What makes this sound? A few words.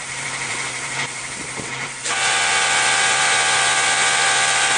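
spray gun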